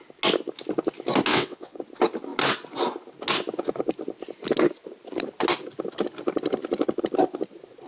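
Plastic clips of an HP Pavilion dv7-4100 laptop palm rest snapping into place one after another as it is pressed down onto the base: about seven sharp clicks at irregular intervals, with handling rustle between them.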